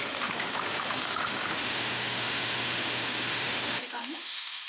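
Whole fish deep-frying in a pan of hot oil: a dense, steady sizzle and crackle over a low hum. About four seconds in it cuts off sharply to a quieter, thinner sizzle from a pan of sautéed onions.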